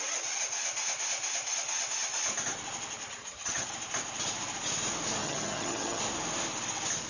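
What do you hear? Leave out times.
MTD lawn tractor engine being started.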